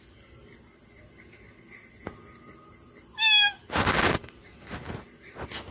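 A kitten meows once, a short high-pitched meow a little over halfway through. Right after it comes a loud rush of noise lasting about half a second, and near the end a second, shorter rush, over a steady high whine of crickets.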